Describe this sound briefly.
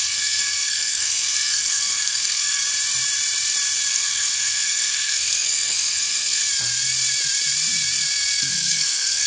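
Small battery-powered toy train engines' electric motors whining and their gears rattling as two engines push head to head against each other.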